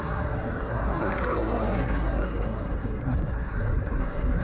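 Wind buffeting the microphone of a handlebar-mounted camera on a moving bicycle, a heavy low rumble, mixed with road traffic running alongside; the noise swells louder about one and a half to two seconds in.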